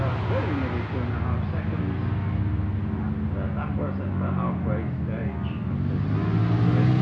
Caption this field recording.
barry sheene classic 2009 ... race ... one point stereo mic to minidisk ...